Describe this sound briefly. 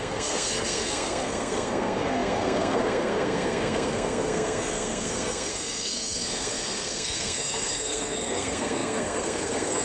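Long CN freight train rolling past, its steel wheels squealing in thin high tones over the steady rumble of the cars.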